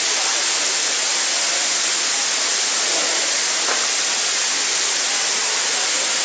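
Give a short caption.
Black Five steam locomotive 44871 standing and blowing off steam in a steady hiss.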